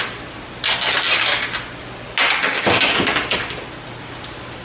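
Clatter of a utensil and dishware being handled on a kitchen counter, in two short bursts about one and two and a half seconds in, the second starting with a sharp clack.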